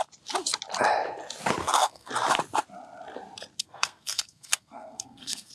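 Irregular crunching of snow and ice crumbs with sharp clicks, from hands working a winter pike tip-up into place over an ice-fishing hole.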